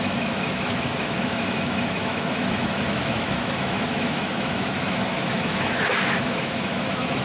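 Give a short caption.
Steady hum of a small motor.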